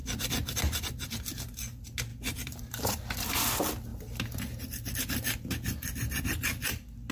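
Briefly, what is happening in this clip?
Rapid rasping, scrubbing strokes of hand cleaning on an old GE bench grinder's housing. The strokes come in spells broken by brief pauses, over a faint steady low hum.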